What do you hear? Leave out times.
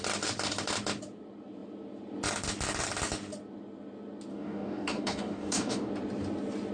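Electric welding arc tack-welding steel cutlery feathers together.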